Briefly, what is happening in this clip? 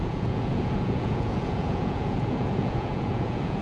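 Steady road and tyre noise of a Tesla driving on a wet road, heard from inside the cabin.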